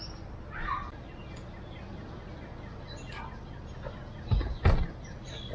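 Birds chirping now and then in the background, with two dull thumps close together near the end as a cooler and a plastic bin are moved about in a doorway.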